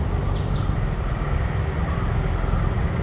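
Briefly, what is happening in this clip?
Outdoor ambience: a steady high-pitched insect drone, groups of short, high, falling bird chirps coming and going, and a steady low rumble underneath.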